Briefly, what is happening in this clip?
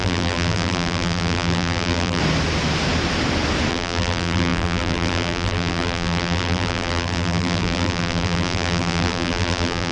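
Steady wind rush buffeting an Ikarus C42 ultralight's wing-mounted microphone in flight, over the continuous low drone of its engine and propeller.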